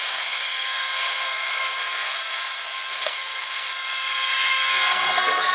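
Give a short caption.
Table saw running and ripping through a hardwood block.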